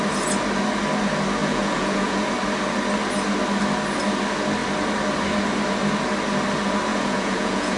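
Steady machine hum from the idling fiber laser cutter, with no cutting going on. A few faint light clicks come as the cut brass pendants are lifted off the steel bed.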